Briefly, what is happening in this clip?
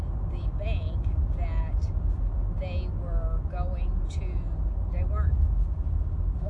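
Steady low road and engine rumble heard inside a moving car's cabin, with a woman's voice talking at intervals over it.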